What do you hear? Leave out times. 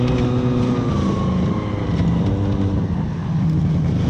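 Snowmobile engine running while riding through snow, its pitch rising and falling with the throttle, with a few sharp knocks from the ride.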